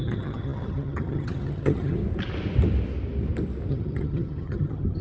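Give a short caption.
Table tennis balls clicking and tapping off paddles and tables at an irregular pace.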